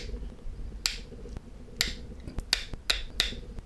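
Opal flakes snapping off the edge of an opal arrowhead blank under a steel-tipped pressure flaker: about six sharp clicks, roughly a second apart at first, then quicker near the end.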